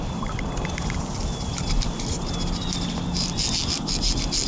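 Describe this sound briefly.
Fly reel's clicker ratcheting in quick bursts as a hooked trout is played on a light fly rod.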